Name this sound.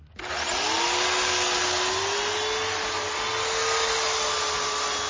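chainsaw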